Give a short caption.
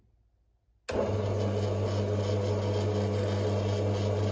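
Emco Compact 8 lathe running with no load, its single-phase motor and spindle drive giving a steady hum.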